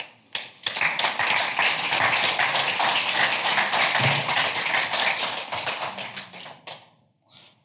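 Audience applauding. It starts about half a second in, runs as dense, steady clapping, and fades out about a second before the end.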